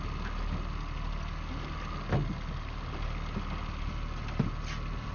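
Fishing boat's motor running steadily, a low hum with a thin steady whine above it. A couple of sharp knocks come through, the loudest about two seconds in and another about four and a half seconds in.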